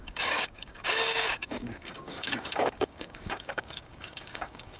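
Handling noise from a plastic service cover and an electrical whip's flexible conduit being moved about: two short louder rustles near the start, then a scatter of light clicks and taps.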